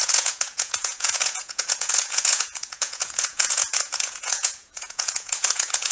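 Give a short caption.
MoYu Weilong v2 mini 3x3 speedcube being turned quickly by hand: rapid clicking and clacking of its plastic layers, in flurries with brief pauses. The cube is turning fluidly, though still a little tight when new.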